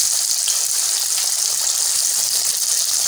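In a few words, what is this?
deep frying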